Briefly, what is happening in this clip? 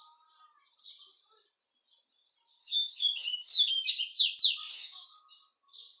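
Caged songbird known locally as a cabeça-preta singing.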